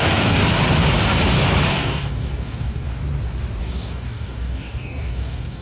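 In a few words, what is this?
bus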